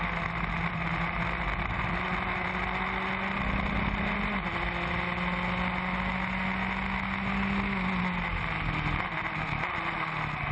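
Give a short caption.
Formula Enterprise race car's engine running hard, heard from the open cockpit over a steady rush of wind.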